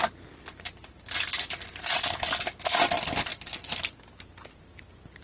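The shiny plastic wrapper of an Upper Deck hockey card pack is torn open and crinkled, in three short bursts of rustling between about a half and three and a half seconds in.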